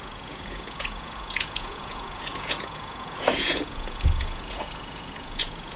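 A person biting into and chewing a boiled khinkali dumpling: a few scattered soft, wet smacks and squelches.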